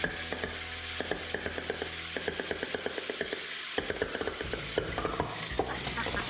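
Grrrumball remote-control toy spinning on a hardwood floor, its plastic body and arms clattering rapidly against the floor and the cardboard box, several clicks a second over a low hum.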